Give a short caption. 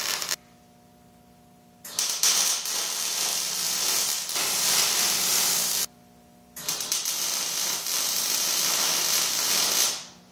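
MIG welder laying weld beads on a steel chassis frame.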